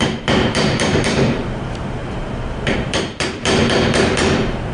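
A steel pick tool clicking and tapping against a transmission clutch drum and its snap ring while it is worked behind the ring. There are two runs of quick, sharp metallic taps, one at the start and one about three seconds in.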